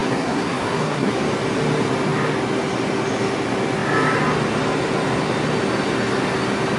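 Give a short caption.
Roughing ball end mill in a 5-axis CNC mill-turn machine cutting Ti-6Al-4V titanium between blisk blades.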